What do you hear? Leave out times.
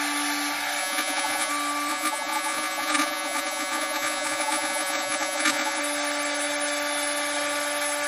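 CNC router spindle running at speed with a steady whine while the machine moves.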